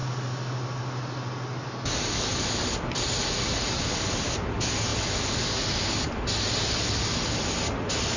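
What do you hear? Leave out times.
A low, steady background hum.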